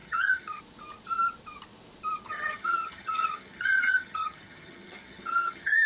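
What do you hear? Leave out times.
Male cockatiel whistling a string of short rising and falling notes, mimicking the noises its owner makes to it. A few sharp clicks and two brief stretches of kitchen noise come between the notes.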